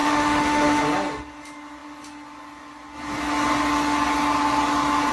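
Small electric motor running with a steady whine and rush of air, like a household appliance; it drops away for about a second and a half near the middle, then builds back up.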